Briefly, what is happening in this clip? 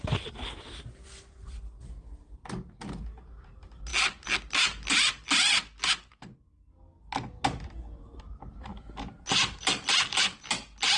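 Cordless driver running in short trigger bursts, driving the mounting screws of a wall switch into its electrical box.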